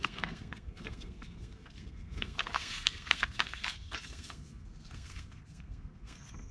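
Packaging being handled: a run of crinkly rustles and clicks, densest in the middle, from cables and their wrapping being sorted. A faint short high chirp sounds near the end.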